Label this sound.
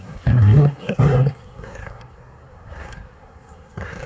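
lion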